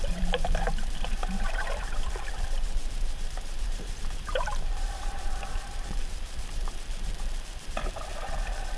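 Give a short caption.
Muffled water noise picked up by a submerged camera, with a steady low hum underneath.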